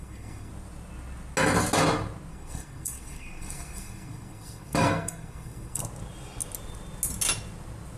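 Kitchen utensils clanking against a stainless steel saucepan: two loud clanks close together about one and a half seconds in and another about four and a half seconds in, over a steady low hum.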